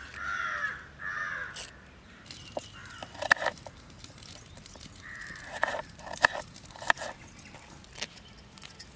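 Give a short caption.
Crows cawing repeatedly in short runs of calls, with many sharp clicks and taps from handling in between.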